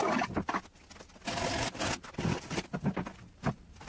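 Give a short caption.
Sandpaper rubbed by hand over the curved wooden handle of a walnut and pine cutting board: irregular scratchy strokes of uneven length with short pauses between them.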